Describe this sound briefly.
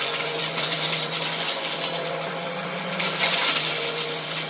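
Electric juicer motor running steadily as grapes are fed in, its hum dipping in pitch and recovering under each load, with repeated short bursts of grinding as the grapes are shredded for juice.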